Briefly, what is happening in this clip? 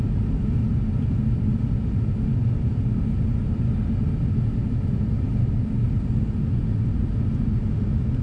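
Steady low rumble inside the cabin of an Airbus A350-900, its Rolls-Royce Trent XWB engines running, with no change in level throughout.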